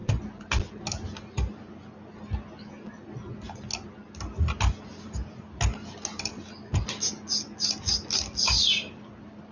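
Irregular clicks and taps of a computer keyboard and mouse being worked, with a quick flurry of clicks about seven seconds in, over a faint steady electrical hum.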